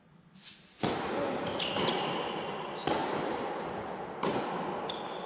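Tennis rally: a loud racket strike on the ball about half a second in, then further strikes about every second and a half. Shoes squeak briefly on the court between the shots.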